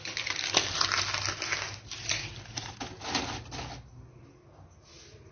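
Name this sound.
paper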